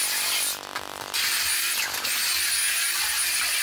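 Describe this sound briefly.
Cordless stick vacuum cleaner running: a steady rush of air with a thin high motor whine.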